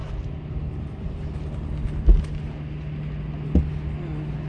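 Steady low hum of a bow-mounted electric trolling motor, with two dull thumps on the boat deck about two and three and a half seconds in as an angler drops to his knees to land a hooked fish.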